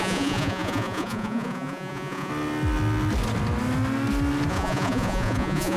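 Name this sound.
video game car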